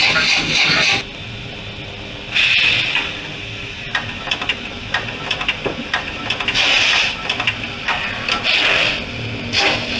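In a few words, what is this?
model locomotive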